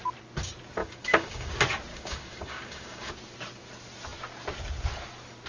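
Scattered light clicks and knocks at irregular intervals, with one short beep about a third of half a second in.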